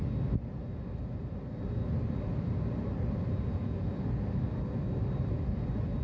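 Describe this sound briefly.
Jet airliner cabin noise during the climb after takeoff: the steady, deep drone of the engines and rushing air, heard from inside the cabin at a window seat over the wing.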